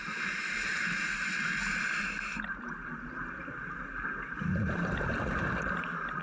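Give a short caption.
Scuba diver breathing underwater through a regulator.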